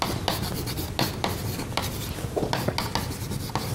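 Chalk writing on a blackboard: a string of faint, sharp taps and short scratches as a few letters are chalked, irregularly spaced across the few seconds.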